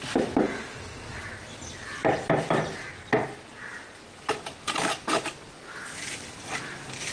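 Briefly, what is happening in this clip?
Steel trowel clinking and scraping as cement mortar is scooped and packed around a ceramic floor tile, with irregular clusters of sharp taps as the tile is knocked down into its mortar bed with the trowel's handle.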